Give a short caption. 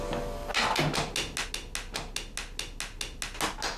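Upright piano's last notes dying away.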